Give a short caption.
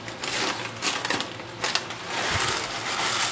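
A plastic pasta-mix pouch crinkling and rustling as it is handled and shaken, in irregular crackly bursts of noise.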